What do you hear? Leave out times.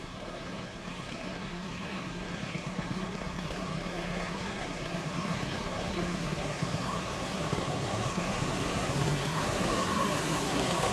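Diesel-hauled passenger train passing through the station.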